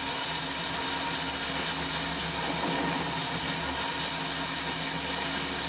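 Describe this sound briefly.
Chinese mini lathe driven by a three-phase motor on a VFD, running steadily while a 41/64-inch twist drill bores straight into hard steel with no pilot hole, with a steady high-pitched whine over the running noise. The pitch and level hold even throughout: the spindle keeps its speed under the drilling load.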